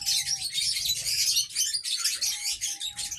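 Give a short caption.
Many caged birds chirping and twittering densely and continuously in an aviary.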